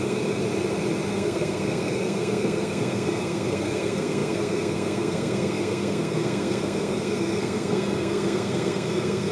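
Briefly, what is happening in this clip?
Steady fan hum: a low, even drone with a hiss over it.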